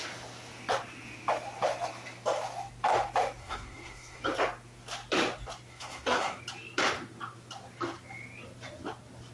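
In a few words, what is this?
handling noise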